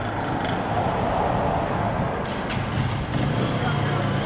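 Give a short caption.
Street ambience: steady traffic noise with motorcycle engines running, and indistinct voices in the background.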